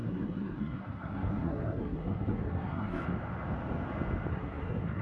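Boeing 737-700's CFM56-7B jet engines running at low power as the airliner taxis, a steady rumble with a faint high whine on top.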